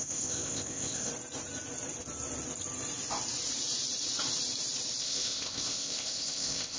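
Shell-on shrimp frying in hot oil in a nonstick pan: a steady sizzle.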